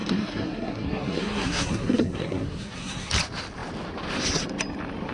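Small fishing boat on the water: steady wind buffeting the microphone and water noise over a low hum, with a few sharp knocks.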